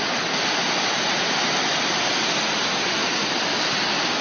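Waterfall: river water rushing steadily over wide rock ledges, an even hiss with no breaks or changes.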